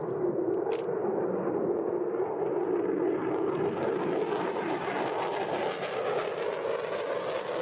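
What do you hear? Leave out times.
Military fighter jet engine roar during a low display pass, continuous and loud.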